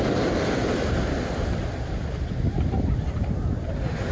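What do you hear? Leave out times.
Small ocean waves breaking and washing up the sand, swelling and easing, with wind buffeting the microphone as a heavy rumble underneath.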